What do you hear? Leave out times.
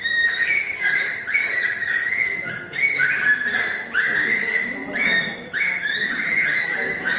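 A recorded animal call played back over loudspeakers.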